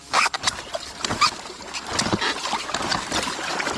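Water splashing and sloshing around a homemade foam-board raft, with irregular knocks and thuds, the loudest splash about half a second in.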